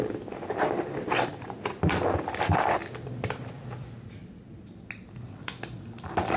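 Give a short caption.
Rummaging through a handbag: rustling, scraping and the clatter of items being shifted about, in irregular bursts with short pauses.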